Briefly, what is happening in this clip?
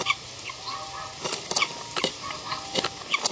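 Edited collage of chicken sounds: a dense run of short clicks and clucks throughout.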